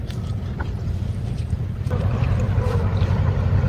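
A gill net being hauled in by hand over the side of a wooden boat in a strong river current, with water splashing around the net over a steady low rumble. A broader wash of water noise comes in about halfway.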